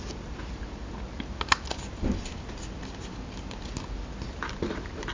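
A few faint clicks and taps of small objects being handled on a tabletop, the sharpest just under one and a half seconds in and a duller knock soon after, over a low steady room hum.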